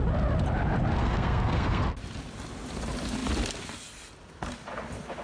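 Mountain bike descending a dirt forest trail at speed: a loud rush of wind on the camera microphone with tyres rolling and rattling over the dirt. About two seconds in it cuts off suddenly to much quieter outdoor sound with a few faint knocks.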